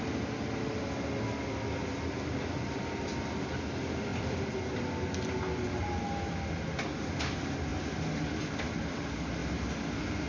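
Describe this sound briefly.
Inside a CAIO E-Millennium battery-electric bus on the move: steady road and tyre rumble with a whine that rises and falls as the electric drive speeds up and slows. Occasional light clicks and rattles from the cabin fittings, with the air conditioning running.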